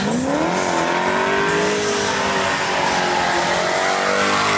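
BMW drift cars' engines revving hard at high rpm, the pitch climbing sharply just after the start and again near the end. Underneath is the hiss and screech of tyres spinning and sliding sideways on the asphalt.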